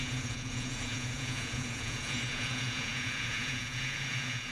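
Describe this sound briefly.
Motorcycle engine running steadily at cruising speed on the open road.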